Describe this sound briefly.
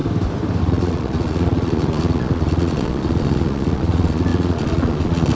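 Small crawler transporter's engine running steadily at an even low pulse, with a few faint clicks over it.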